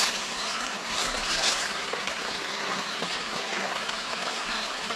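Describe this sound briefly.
A stream of running water trickling steadily.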